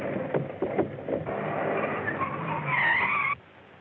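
Car pulling up and skidding to a stop, with a squeal of tyres near the three-second mark; the sound then cuts off suddenly, leaving a faint hiss.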